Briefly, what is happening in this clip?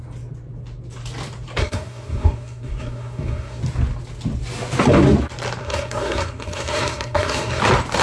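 White plastic bag rustling and crinkling as it is handled and items are dropped into it, in irregular bursts with knocks.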